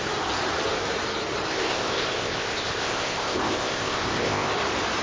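Steady rushing of running water in an indoor swimming pool hall, an even hiss with no breaks.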